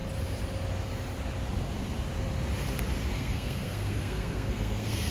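Car traffic rumbling steadily as vehicles move through a shopping-centre parking lot, with a faint steady tone over the first half and a small click past the middle.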